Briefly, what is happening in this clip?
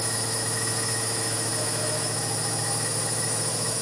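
Homemade CNC milling machine's spindle running while an end mill cuts the profile of a cam into a round metal bar: a steady high whine over continuous cutting noise.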